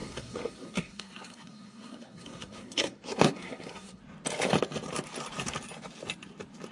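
Metal parts of an aftermarket slip-on exhaust silencer clinking and knocking as it is fitted by hand to an ATV's header pipe. Scattered sharp clicks, with louder knocks about three seconds in and again near five seconds.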